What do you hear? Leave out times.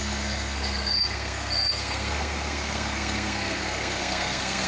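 JCB 3DX backhoe loader's diesel engine running steadily at low speed as the machine drives slowly, its pitch shifting slightly a few times.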